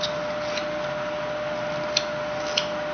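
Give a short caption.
Whittling knife paring chips off a small wooden block in dozens of short, irregular cuts. A steady hum runs underneath.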